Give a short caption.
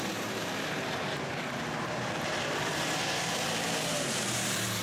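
Several dirt-track stock cars racing around the oval, their engines running hard, with pitch rising and falling as cars accelerate and pass.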